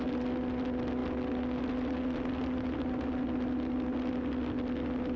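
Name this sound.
motorcycle engine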